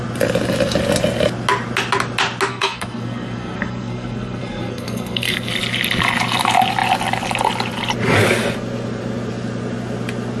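Coffee being poured from a glass French press into an insulated cup, a splashing pour about five and a half seconds in lasting a couple of seconds. Before it, a quick run of sharp clicks and knocks as the press is handled; a low steady hum sits underneath.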